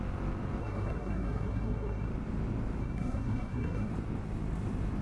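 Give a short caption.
Motorcycle engine running under way, its pitch rising and falling with throttle and gear changes, over a heavy low rumble of wind on the microphone.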